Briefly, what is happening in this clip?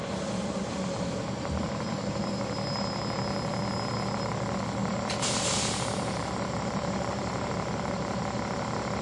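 Caterpillar C13 diesel engine of a NABI 40-foot transit bus running steadily, heard from the back seats inside the bus.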